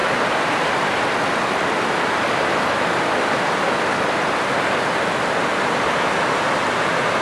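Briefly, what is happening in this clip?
Steady rushing of a waterfall, an even roar of falling water without change.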